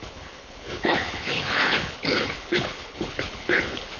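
A toddler making a run of short, faint vocal sounds, starting about a second in.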